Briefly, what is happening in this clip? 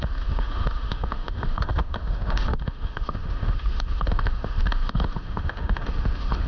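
Loose GoPro mount on a mountain bike's handlebars rattling and knocking rapidly and without let-up as the bike rolls down a bumpy dirt trail, over a steady low rumble of tyres on dirt.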